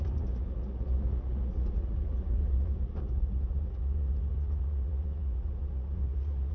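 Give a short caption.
Loaded heavy truck driving, its diesel engine and road noise making a steady low rumble.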